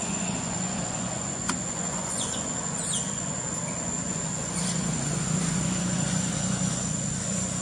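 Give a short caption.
Steady high-pitched insect drone.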